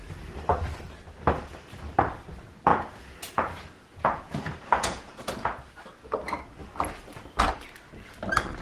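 Footsteps on a wooden floor, sharp knocks a little more than one a second, then a glazed door being opened near the end.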